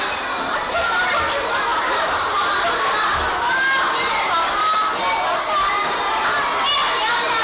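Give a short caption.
A crowd of children shouting and chattering all at once, many voices overlapping in a steady, loud babble.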